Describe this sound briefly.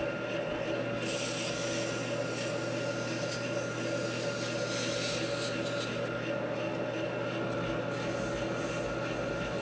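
Grizzly G0462 variable-speed wood lathe running with a steady hum, spindle at about 540 rpm, while sandpaper is pressed against a spinning pink foam blank.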